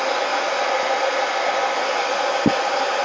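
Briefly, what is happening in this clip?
Dryer blowing steadily through a flexible hose, with two brief low thumps.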